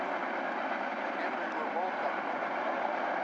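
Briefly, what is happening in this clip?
Several 360 sprint cars' V8 engines running on a dirt oval, their pitch rising and falling as they go round the track.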